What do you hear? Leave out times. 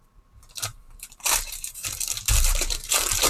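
Foil wrapper of a 2016 Torque NASCAR trading card pack being torn open and crinkled in the hands. The rustling comes in three spells.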